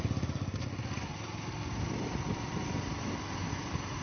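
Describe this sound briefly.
Motorcycle engine running while riding along a road, with road and wind noise.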